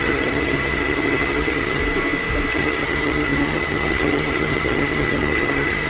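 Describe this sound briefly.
Elegoo FDM 3D printer running mid-print: a steady whir with a constant high whine from its cooling fans, over a fluttering, busy hum from the stepper motors driving the print head.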